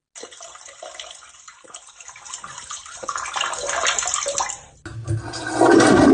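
Toilet flushing: faint running water builds for a few seconds, breaks off briefly, then a loud rush of water from about five and a half seconds in.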